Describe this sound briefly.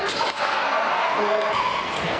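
Live basketball game sound in a gym: a ball bouncing, short rising-and-falling sneaker squeaks on the hardwood, and spectators talking and calling out, all echoing in the hall. The sound changes abruptly a few times where the footage cuts between games.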